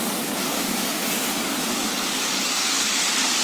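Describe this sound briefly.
Sea waves surging and breaking into a narrow rocky inlet: a continuous rush of surf and foam that swells and ebbs in slow washes.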